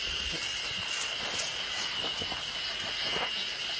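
A steady, high-pitched chorus of insects buzzing in summer woodland, with a few faint scuffing footsteps on a dirt trail.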